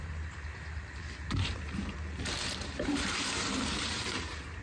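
A single dull knock, then clear plastic wrapping rustling and crinkling for about two seconds as it is pulled open.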